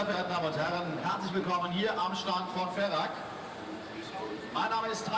Stockum, Düsseldorf, Deutschland - düsseldorf, trade fair, hall 15
Inside hall 15 of the Düsseldorf trade fair during the DRUPA. The sound of moderated product presentations within the overall sound of different kind of machines in the wide hall ambience.
soundmap nrw - social ambiences and topographic field recordings